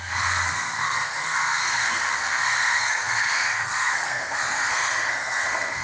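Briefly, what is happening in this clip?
Many crows cawing over and over, the calls overlapping into a constant din.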